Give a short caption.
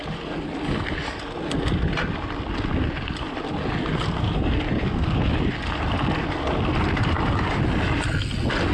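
Wind buffeting the microphone of a mountain bike in motion, over tyre noise on a dirt trail and scattered knocks and rattles from bumps.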